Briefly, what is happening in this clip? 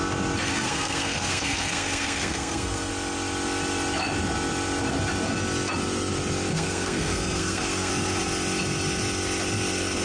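Mondo & Scaglione F.I.I.N.1 case-packing machine running: a steady mechanical hum with several held tones, long stretches of hiss, and scattered clacks and knocks from its mechanism.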